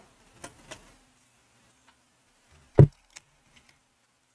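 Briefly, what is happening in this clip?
Trading cards being handled and set down on a table.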